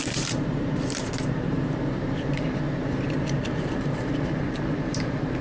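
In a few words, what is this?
card pack wrapper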